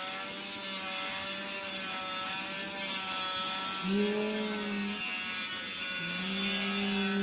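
Small handheld vacuum cleaner running with a steady motor hum as its nozzle is drawn over a cat's fur. Twice in the second half its tone steps up and gets louder for a second or so.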